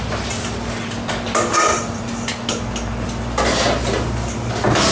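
Metal kitchen utensils and pans clattering and knocking in three short bouts, the loudest a little under two seconds in, over a steady low hum.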